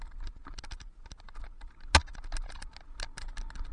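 Mountain bike and its mounted camera rattling and clicking over a bumpy dirt trail, in quick irregular ticks over a steady low rumble. One sharp knock stands out about two seconds in.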